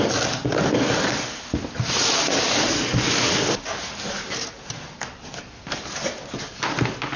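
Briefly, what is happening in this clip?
A cardboard shipping box being opened by hand: packing tape cut and torn, flaps pulled open and brown packing paper crinkling. It is an irregular run of scrapes, rips and rustles with sharp clicks.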